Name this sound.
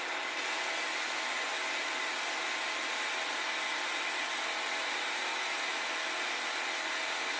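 power tool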